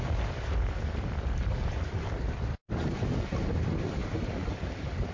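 Wind-driven waves breaking and lapping on a rocky reservoir shore, with strong wind buffeting the microphone as a low rumble. The sound cuts out completely for a split second about two and a half seconds in.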